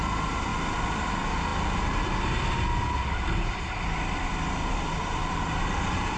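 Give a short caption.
Racing kart driven flat out on an indoor track, heard from on board: its drive note holds steady in level and wavers up and down in pitch with speed through the corners, over a heavy low rumble.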